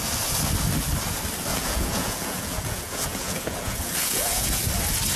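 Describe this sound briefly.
Ground firework fountains hissing as they spray sparks.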